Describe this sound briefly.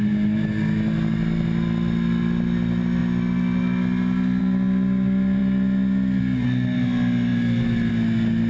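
Triumph sport motorcycle's engine running hard at track speed, heard from on the bike.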